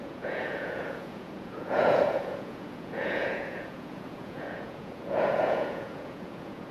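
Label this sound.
breathing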